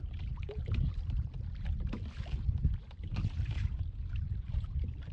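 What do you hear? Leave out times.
Wind buffeting the microphone with a steady rumble, while choppy water slaps and splashes against a kayak's hull.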